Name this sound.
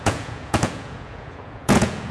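fireworks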